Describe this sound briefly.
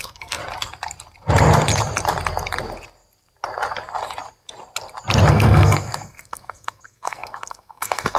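Young macaque monkeys biting and chewing broccoli florets, crunching in about six short bouts with quiet gaps between.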